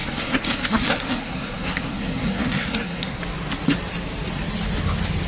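Chopped banana-trunk pieces being handled and set into a plastic pail lined with screen mesh: light scattered clicks and rustles, then a single sharp knock about three and a half seconds in. A faint steady hum runs underneath.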